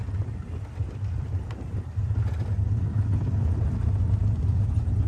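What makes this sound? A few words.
truck engine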